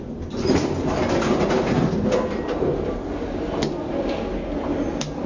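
Schindler hydraulic elevator door and machinery noise. The sound jumps up sharply about half a second in, then runs on with scattered clicks and knocks.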